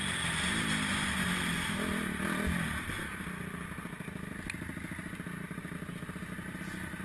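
Honda 250R motocross bike engine heard close up, running steadily, then dropping to a lower, quieter rapid burble about three seconds in as the rider eases off the throttle. A low thump comes just before the drop and a sharp click about halfway through.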